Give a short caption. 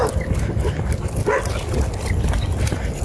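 Dogs barking.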